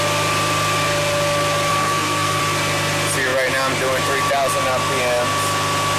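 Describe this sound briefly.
Car engine held steadily at about 3,000 rpm in Park, with a steady whine over the engine note.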